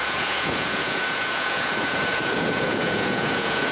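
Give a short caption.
Jet aircraft noise at an airport apron.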